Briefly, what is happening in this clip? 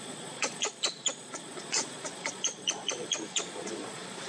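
A baby monkey gives two short, wavering cries.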